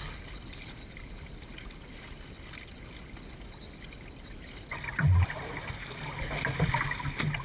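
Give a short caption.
Water rushing and splashing along the hull and outrigger float of a Eureka sailing canoe under way in a fresh breeze.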